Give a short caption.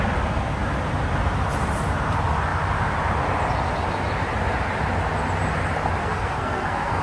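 Steady rumble of vehicle noise with a low hum, swelling and fading slowly.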